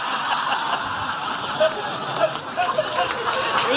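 A crowd of listeners laughing together, a steady mass of many overlapping voices laughing and murmuring.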